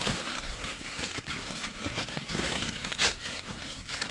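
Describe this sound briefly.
Dry forest leaf litter and undergrowth rustling and crackling, with many small sharp cracks, as mushrooms are picked from it.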